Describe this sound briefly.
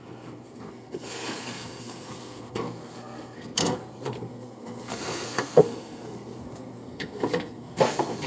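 Irregular clicks, knocks and scraping as the fuel pump assembly is twisted and worked loose inside a Ford Crown Victoria's fuel tank, with two short stretches of hiss and clothing rubbing close to the microphone.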